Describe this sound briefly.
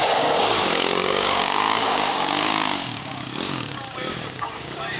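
Sports quad bike engine running at high, steady revs.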